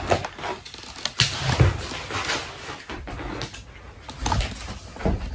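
Irregular handling noises of plastic toy dinosaurs and a tablet in a chunky case being moved and picked up: scattered knocks, clacks and rustles.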